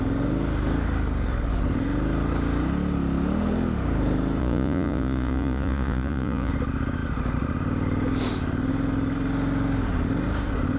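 Adventure motorcycle engine running steadily under load as the bike ploughs through deep snow, its note dipping and recovering about three and a half seconds in and again near the end. A single sharp click sounds about eight and a half seconds in.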